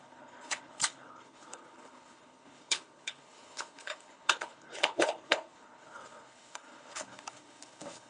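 Pushbuttons on a locomotive control panel being pressed, giving sharp, irregular clicks with a quick cluster about four and a half to five and a half seconds in. The controls are dead, so only the buttons' own click is heard.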